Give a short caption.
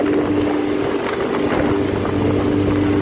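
Motorboat under way: a steady engine hum with water rushing and splashing along the hull, and wind on the microphone.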